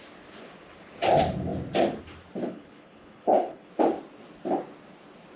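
Six knocks and thumps about half a second apart, in two runs of three with a short pause between them. The first and fourth are the loudest.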